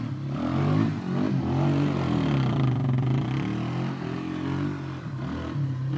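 Four-wheeler (ATV) engine revving up and falling back over and over as it is driven hard in circles on dry ground.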